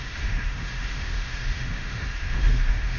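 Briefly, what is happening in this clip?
Small aluminium fishing boat under way through choppy sea: a steady motor whine over a heavy rumble of wind on the microphone and the hull slapping the waves.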